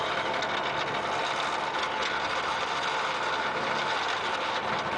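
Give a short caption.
Roller coaster train being hauled up the chain lift hill: a steady mechanical rattle and hum from the lift chain and the train running on the track.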